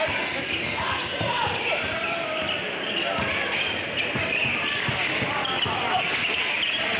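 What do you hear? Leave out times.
Live game sound of basketball: a ball bouncing on a hardwood court, with players' and spectators' voices mixed in throughout, in a large gym hall.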